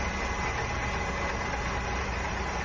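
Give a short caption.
Universal lathe running steadily, its chuck spinning, a steady low hum with a few faint higher tones over it, while a light turning cut is fed by hand.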